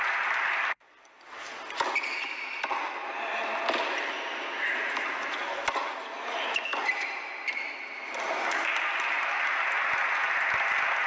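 Tennis ball struck back and forth in a rally on an indoor hard court: a string of sharp hits a second or so apart over steady background noise. The sound cuts out for a moment near the start.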